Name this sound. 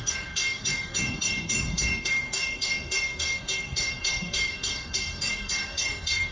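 crossing bell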